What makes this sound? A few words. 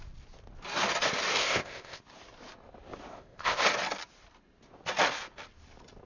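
snow shovel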